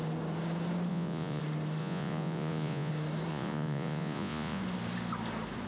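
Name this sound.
jet ski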